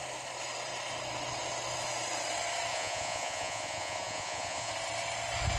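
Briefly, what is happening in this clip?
Vehicle engine running with a steady low hum.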